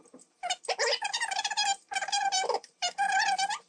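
Metal spoons stirring hot milk in glass mugs, the spoon rubbing the glass in a high, ringing squeal that comes in four long strokes of about a second each. The stirring dissolves a hot chocolate bomb that has not burst open.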